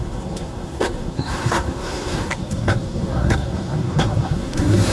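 Wood fire in an open hearth crackling under a metal water pot, with single sharp pops about a second apart.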